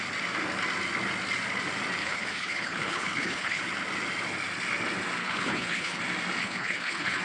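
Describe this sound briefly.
Motorised knapsack sprayer running steadily, its pump forcing anti-termite chemical through the hose and out of a rod lance pushed into the soil, with a steady hiss of liquid.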